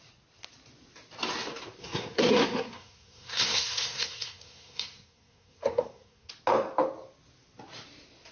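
Granular sodium acetate crystals being handled in a plastic tub, in several short bouts of scraping, crunching handling noise.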